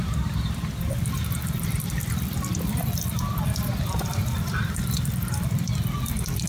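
Frogs calling after rain: a steady low drone of many voices underneath, with many short, irregular clicks and ticks above it.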